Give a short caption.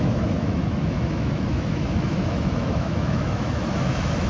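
Ocean surf breaking on a stony shore.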